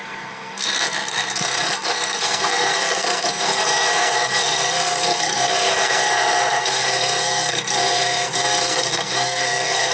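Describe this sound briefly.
A turning tool cutting into a spinning segmented wood bowl blank on a lathe: a steady rasping cut while the outside of the bowl is roughed to shape.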